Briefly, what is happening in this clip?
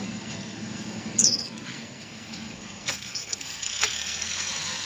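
A heavy vehicle's engine running steadily with a low hum.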